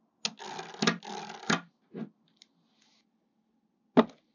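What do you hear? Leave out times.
Small magnet balls clicking as they snap together, in quick bursts of sharp clicks with short pauses between.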